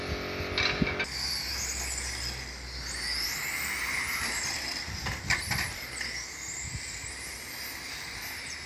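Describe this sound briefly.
Electric 1:10 scale RC touring car running laps. Its motor whines, rising sharply in pitch again and again as it accelerates, and the sound swells each time the car passes close by.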